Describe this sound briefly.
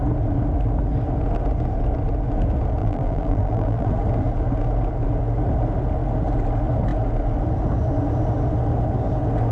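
Steady wind rush and buffeting on a bike-mounted action camera's microphone while riding a road bike at about 20 mph, a loud, even low rumble throughout.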